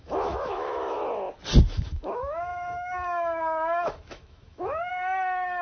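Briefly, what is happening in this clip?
Grey kitten giving long, drawn-out yowling meows, three of them, with a rougher, breathier cry between the first two.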